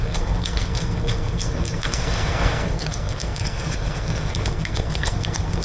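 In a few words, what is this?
scissors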